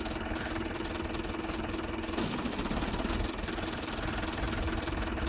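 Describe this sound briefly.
Mahindra Yuvo 575 DI tractor's diesel engine running steadily at an even pitch, the tractor stuck with its rear wheel sunk in mud.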